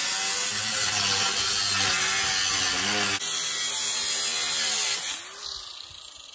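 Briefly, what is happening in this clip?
A corded angle grinder with a cutoff disc slicing through thin galvanized steel sheet.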